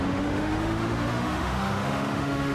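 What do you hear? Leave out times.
Onboard sound of a supermoto motorcycle engine at full race pace. It revs up through the gears and drops back off when braking for corners, over and over through the lap, with heavy wind noise on the microphone.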